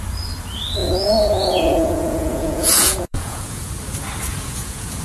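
A kitten gives one long, wavering meow lasting about two seconds. It ends in a short, loud burst of noise that cuts off suddenly. A few small bird chirps sound faintly near the start.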